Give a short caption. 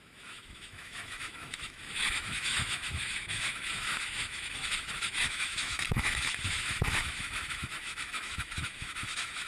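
Long grass rustling and scraping against a dog-mounted GoPro camera housing as the dog moves through it.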